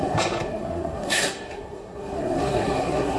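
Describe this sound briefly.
Steady low hum of heavy factory machinery in a pipe-turning lathe shop.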